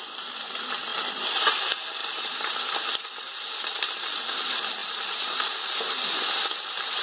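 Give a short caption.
Chicken pieces frying in hot oil in a stainless steel pan.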